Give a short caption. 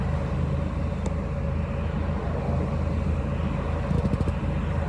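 City bus running, heard from inside the cabin: a steady engine drone and road noise.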